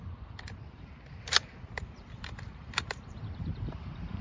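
Sharp metallic clicks and clacks from an 8mm Mauser bolt-action rifle's action being worked as it is loaded and readied to fire. There are about six of them, with the loudest about one and a half seconds in.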